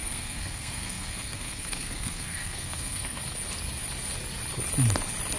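Steady background hiss with a faint crackle, a thin high whine held throughout, and a few light clicks near the end.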